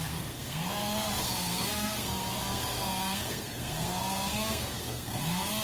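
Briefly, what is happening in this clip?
Chainsaw revving up and down over and over while cutting up a fallen tree.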